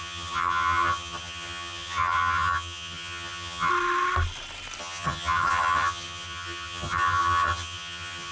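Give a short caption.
Lego Technic walker robot's electric motor running with a steady whine.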